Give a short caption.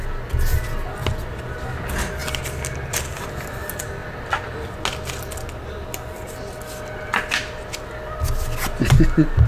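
Scattered clicks and taps of a computer mouse and keyboard, quiet and irregular.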